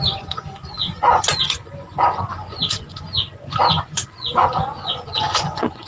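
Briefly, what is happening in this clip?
Mouth-noise eating sounds, sharp smacks and clicks of someone chewing and sucking on adobo chicken feet with rice, over a steady background of birds chirping in short, repeated downward chirps and chickens clucking.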